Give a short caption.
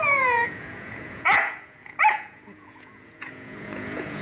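Siberian husky whining.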